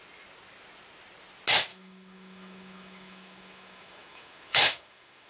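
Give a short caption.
Ball-peen hammer striking a chisel held on a metal leaf keychain blank over the anvil of a bench vise.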